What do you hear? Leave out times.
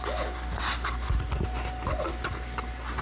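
Irregular light clicks and scrapes of hard plastic handled by hand: a freshly 3D-printed fidget spinner being worked loose from the printer's build plate, over a steady faint hum.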